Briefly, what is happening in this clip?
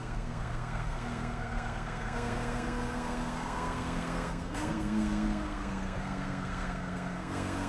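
Spec E46 BMW race car's straight-six engine heard from inside the cabin at racing speed, pulling hard at high revs.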